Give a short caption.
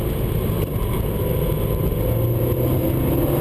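Renault Megane RS's 2.0-litre turbocharged four-cylinder engine heard from inside the cabin under hard track driving.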